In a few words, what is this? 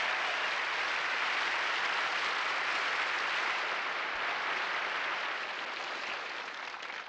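applause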